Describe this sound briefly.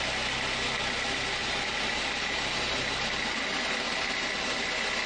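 Homemade sawmill running steadily while its blade saws through a hard acacia log. A continuous mechanical drone with a high, even cutting hiss, and the low hum shifts a few times as the load changes.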